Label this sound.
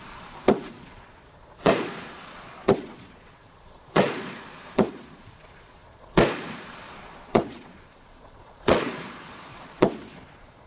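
fireworks cake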